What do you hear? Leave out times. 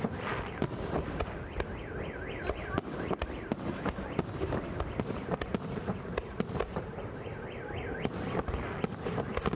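Fireworks display.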